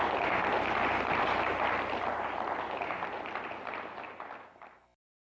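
Audience applauding, a dense patter of many hands clapping that slowly dies down and then cuts off abruptly about four and a half seconds in.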